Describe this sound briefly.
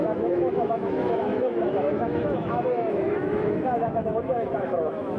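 A pack of Carcross buggies racing on dirt, their high-revving motorcycle engines overlapping and rising and falling in pitch as the drivers accelerate and change gear.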